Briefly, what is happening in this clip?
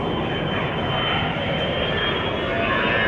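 Beriev Be-200 amphibious jet's twin turbofan engines on a low pass.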